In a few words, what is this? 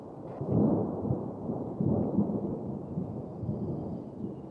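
train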